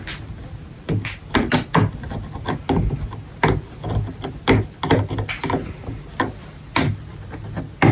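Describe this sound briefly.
Agate burnishing tool working over gold-leafed ornament: irregular light clicks and taps with short scrapes as the leaf is pressed into the crevices and burnished.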